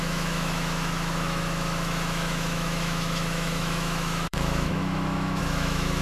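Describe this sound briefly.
Pressure washer running steadily, its engine humming under the hiss of the high-pressure spray hitting the vinyl fence.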